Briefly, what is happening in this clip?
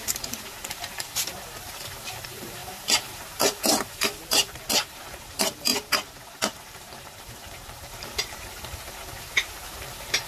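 Metal spatula knocking and scraping against a metal wok while stirring a vegetable sauce.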